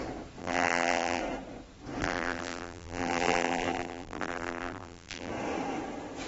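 A man breathing audibly in and out, about six breaths in a row, each lasting half a second to a second, from the exertion of a slow balance exercise.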